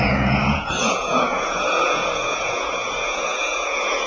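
A low, guttural growl from a woman acting as a possessed girl, lasting about a second, followed by a faint steady hiss.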